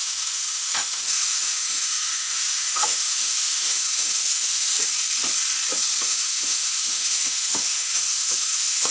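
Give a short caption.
Masala paste with onions and dried red chillies sizzling in hot oil in a metal kadhai as it is stirred, with frequent short scraping clicks of the spatula against the pan.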